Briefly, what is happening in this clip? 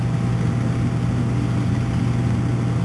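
Long HO scale model coal train rolling steadily past: an even, unbroken hum with the rumble of many freight cars' wheels on the track.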